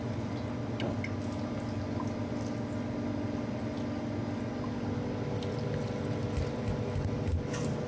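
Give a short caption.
Water being poured from a stainless steel jug into plastic trays of cut fruit, over a steady machine hum.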